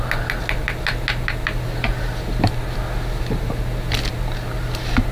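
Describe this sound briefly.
Light clicks and taps of a tamper pressing crumbled pan pastel back down into its pan.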